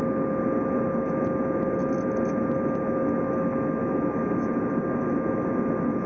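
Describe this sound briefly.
Steady cabin noise inside an Airbus A320 in flight: the constant rush of air and the jet engines, with a few steady whining tones running through it.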